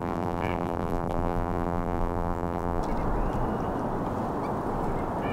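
Steady low rushing outdoor background noise, with two faint short high chirps, one about half a second in and one near the end.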